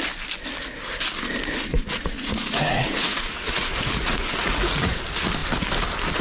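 Dry fallen leaves crackling and rustling continuously as a heavy dead wild boar is dragged across the forest floor, with footsteps crunching in the leaves and a sharper knock about two seconds in.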